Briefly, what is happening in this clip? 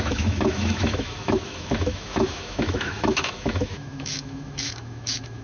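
Scattered clicks and knocks of hands and tools working on metal engine fittings.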